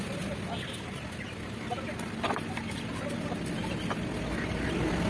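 Hands twisting and handling a pump motor's electrical lead wires: a few small, faint clicks and rustles, the clearest about two seconds in, over a low steady background rumble.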